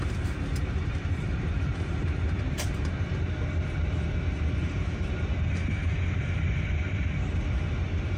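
Cabin noise inside an Airbus A350-900 rolling on the ground: a steady low rumble with a hiss above it, and a single sharp click about two and a half seconds in.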